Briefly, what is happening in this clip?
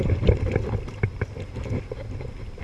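Water sloshing and splashing as hands work in shallow, choppy water to let a catfish go. Scattered sharp clicks and knocks run through it.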